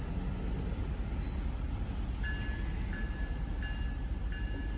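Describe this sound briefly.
A train rolling by.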